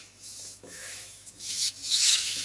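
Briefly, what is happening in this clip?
A sheet of paper rustling and rubbing under the hands as it is slid, turned and pressed flat with the fingers, in about six short bursts.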